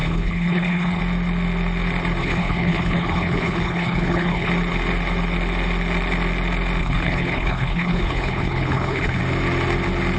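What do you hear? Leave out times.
Cessna 182 single-engine light aircraft taking off: the piston engine and propeller run at steady full power through the takeoff roll and lift-off.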